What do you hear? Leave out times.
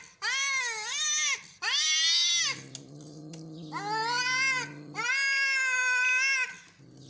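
Domestic cat yowling in an angry caterwaul: about seven long, wavering calls that bend up and down in pitch, with a low growl in the gaps between them.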